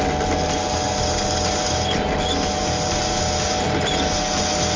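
Benchtop drill press running steadily, a steady hum with a constant whine, as its 7 mm metal drill bit is fed into a metal plate.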